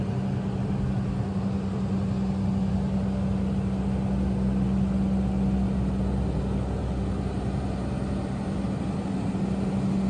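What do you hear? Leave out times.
DAF LF55 skip loader truck's diesel engine idling steadily.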